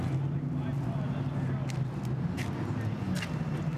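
A car engine running, with indistinct voices of people in the background.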